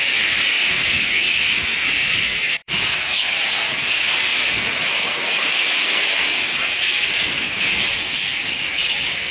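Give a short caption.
Continuous din of a large seabird colony, many birds calling at once in a dense, high chatter.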